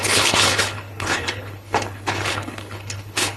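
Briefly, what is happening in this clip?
Plastic bag of shredded cheese crinkling as it is handled and opened, in irregular rustling bursts.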